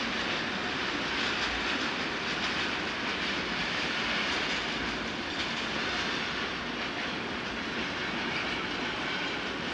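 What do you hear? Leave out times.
A long freight train of open goods wagons rolling past: a steady noise of steel wheels on rail, with scattered clicks over the rail joints.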